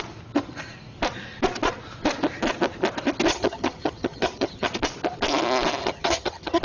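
Several people making armpit farts together, hands cupped in their armpits and arms pumped, giving a rapid, irregular, overlapping series of short fart-like pops, several a second.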